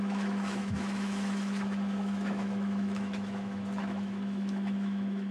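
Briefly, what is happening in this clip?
Motorboat engine running at a steady speed, a constant low drone that holds one pitch.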